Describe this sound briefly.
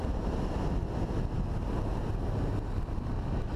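Honda XRE300 single-cylinder four-stroke engine running steadily while riding, with heavy wind noise on the microphone.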